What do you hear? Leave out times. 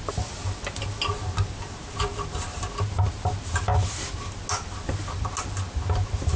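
Plastic and metal parts of a scale-model Range Rover Sport body being handled and pressed together: scattered small clicks and taps with short bits of rubbing, a few of the clicks sharp and loud.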